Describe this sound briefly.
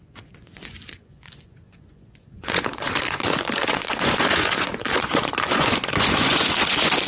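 Plastic candy wrappers crinkling and tearing as individually wrapped hard candies are handled and unwrapped by hand. The crinkling comes in bursts.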